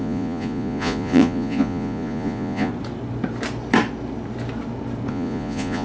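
Plastic lid being fitted and pressed onto a glass blender jar: a few sharp clicks and knocks, the loudest about three and a half seconds in.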